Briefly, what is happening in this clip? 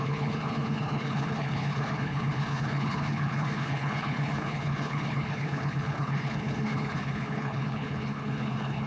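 New Holland FR9090 self-propelled forage harvester chopping maize for silage, with a tractor running alongside: a steady engine and cutterhead drone at constant pitch, slowly fading as the machines move away.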